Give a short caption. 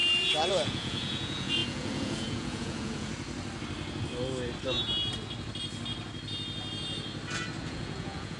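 Motorcycle engine idling steadily, a low even rumble, with short high tones coming and going over it.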